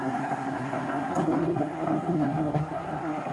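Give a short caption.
Hotpoint FEW12 washing machine's drum turning on worn-out drum bearings: a loud, rumbling, crunchy mechanical racket with a fast rattle.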